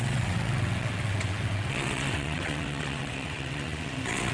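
Small motor-scooter engine running steadily, loudest at the start and easing off a little, with a few light clicks partway through.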